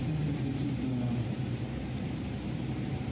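Steady low background hum and rumble, with a faint murmur in the first second.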